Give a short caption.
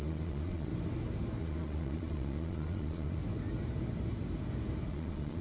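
Cabin noise of a Boeing 737-800 heard from a seat over the wing on final approach: the steady low rumble of its CFM56 turbofans and the rush of air over the extended flaps as the jet flares over the runway.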